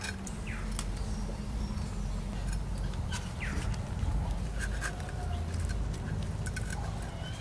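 Small clicks and wet ticks of small fish being picked over and gutted by hand against a boti blade, over a low steady rumble, with a few short falling bird chirps.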